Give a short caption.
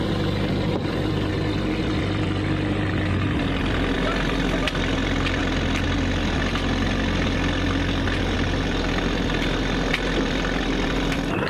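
Fishing trawler's engine running steadily under way, with the rush of water and wind over the deck.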